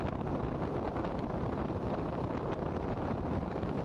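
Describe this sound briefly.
Steady, loud wind rush buffeting the microphone of a moving motorcycle, with engine and road noise mixed in.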